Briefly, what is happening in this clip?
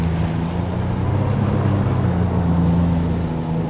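Jet ski engine running under way, with water rushing and spraying off the hull.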